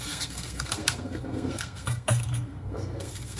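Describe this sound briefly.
Small clicks, taps and rubbing of hand tools and parts on a Samsung Galaxy Note 8 being opened up for a battery replacement, with two louder knocks. A steady low hum runs underneath.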